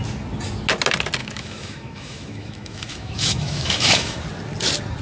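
Dry palm sheaths and coconut fibre crackling and rustling as they are handled, with one sharp click about half a second in and a few short crackles about three to four seconds in.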